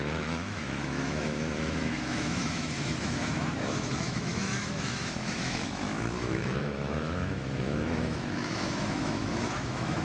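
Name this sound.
motorcycle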